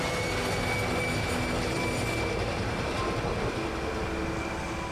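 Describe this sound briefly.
A passenger train passing close by on the railway: a loud, steady rumble of wheels on rail.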